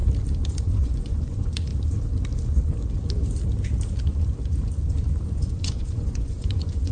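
Wood logs burning in a fireplace: a steady low rumble of flame with sharp crackles and pops at irregular intervals.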